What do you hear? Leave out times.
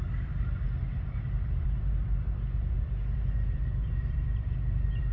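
Long freight train rolling past with a steady low rumble, with a faint high whine now and then.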